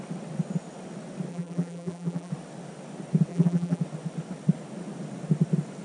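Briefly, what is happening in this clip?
Wind buffeting the microphone in irregular low gusts.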